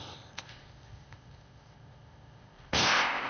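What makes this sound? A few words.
firecracker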